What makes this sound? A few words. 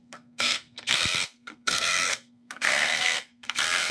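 impact driver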